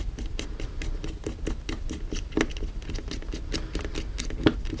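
Small machine screw being turned by hand with a long screwdriver into a robot arm bracket: a dense, irregular run of light clicks and ticks, with two louder clicks about two and a half and four and a half seconds in.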